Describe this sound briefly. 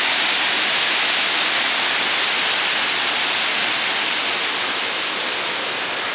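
Waterfall plunging in twin streams over a rock ledge into a pool.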